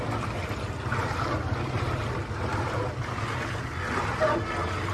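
Busy street noise: a steady low engine hum under a general din.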